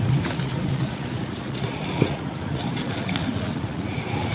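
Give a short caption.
Wet squelching and faint dripping as grated onion pulp is squeezed by hand in a latex glove, wringing the juice into a china bowl, with a few small clicks. A steady low hum runs underneath.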